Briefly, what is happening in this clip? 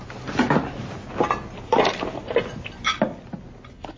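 Clinking and clattering of small hard objects being handled, like dishes or metal utensils, in a string of short knocks.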